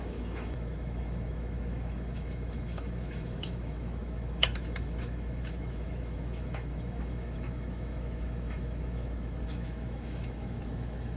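Fork scraping and clinking on a plate of food in short, scattered clicks, one sharp clink about four and a half seconds in, over a steady low hum.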